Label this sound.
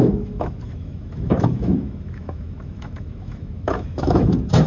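firewood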